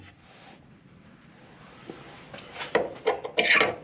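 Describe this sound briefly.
Hammer blows on a worn Jeep Cherokee XJ door hinge held in a bench vise, knocking its hinge pin out: irregular sharp metal strikes in clusters, with scraping and rattling between them.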